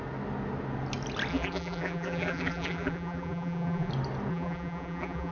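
Ginger juice being poured through a plastic mesh tea strainer into a glass bowl, faint trickling and dripping, busiest between about one and three seconds in, with a few single drips after. A low steady hum sits underneath.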